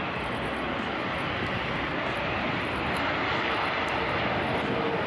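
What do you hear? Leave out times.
Airbus A321 jet airliner on its takeoff roll, engines at takeoff power.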